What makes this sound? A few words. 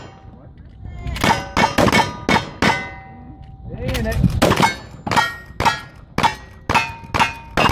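gunshots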